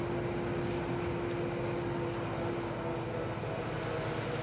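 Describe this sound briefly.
Heard from inside the cabin, a Heuliez GX 317 city bus's diesel engine and driveline run steadily under road rumble.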